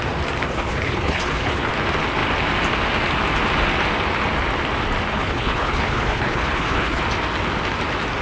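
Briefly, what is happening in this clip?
Steady rain falling, an even hiss that swells and eases gently.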